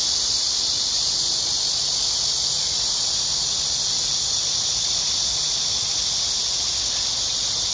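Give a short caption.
Chorus of many cicadas buzzing in a dense, steady high-pitched drone.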